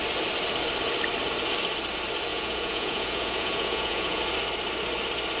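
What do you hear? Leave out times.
Accuturn brake lathe running and spinning a brake drum, with the cutting bit just touching and scratching the drum's inner braking surface as it is fed in to find the zero point.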